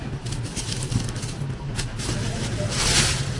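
Red onions being handled and a thin plastic produce bag crinkling, with a louder rustle of the bag about two and a half seconds in, over a steady low background hum.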